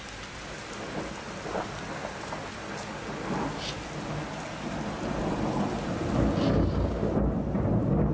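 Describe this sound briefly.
Thunder rumbling over steady rain.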